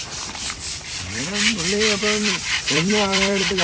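Rhythmic scrubbing of an elephant's hide as it is washed, about five rough strokes a second. Over it a man's voice holds two long, drawn-out notes, one starting just after a second in and the other about three seconds in.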